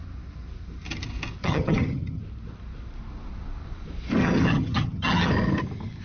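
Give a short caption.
Small cast-metal pump being handled and turned over on a steel plate: a few irregular knocks and scrapes of metal on metal.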